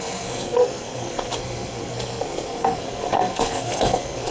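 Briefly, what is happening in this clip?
Small hard objects being handled and set down: light clicks and clatter.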